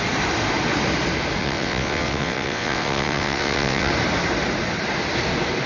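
Steady wash of sea surf mixed with wind.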